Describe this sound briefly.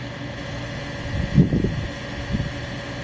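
Steady mechanical hum of a running motor or fan, with several fixed tones.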